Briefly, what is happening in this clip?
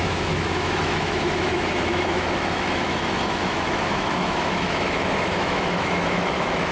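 Eurocopter AS332 Super Puma's four-bladed main rotor and twin turbine engines running at close range.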